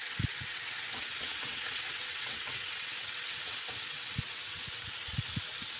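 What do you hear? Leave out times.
Diced, spice-marinated chicken breast sizzling in hot oil in a non-stick frying pan.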